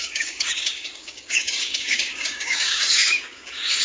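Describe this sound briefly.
Little black cormorant chicks in the nest giving raspy, hissing begging calls in irregular bursts.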